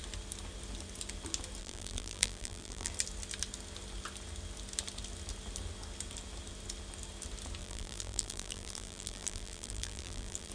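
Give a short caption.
Firewood burning in a Russian brick stove, crackling with scattered sharp pops over a steady low rumble of the flames.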